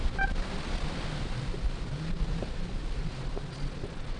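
Wind blowing across the microphone: a steady rushing noise with a heavy low rumble.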